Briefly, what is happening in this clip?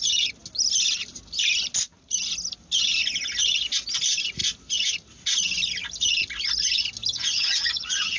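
Budgerigar chicks begging while their mother feeds them: a dense, almost continuous run of rapid, high chirps with only brief pauses.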